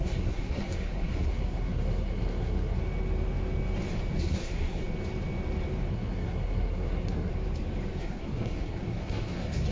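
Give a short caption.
Scania Citywide 12LF CNG city bus on the move, heard from inside the cabin: its Scania OC09 natural-gas engine and the road make a steady low rumble. A faint whine rises in pitch a few times, and short rattles come from the cabin now and then.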